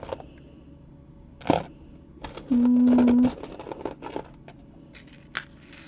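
Costume jewelry being handled: scattered light clicks and clinks of metal pieces and a fine chain, with one sharper click about one and a half seconds in. A little past the middle, a short, steady, low hum lasts under a second and is the loudest sound.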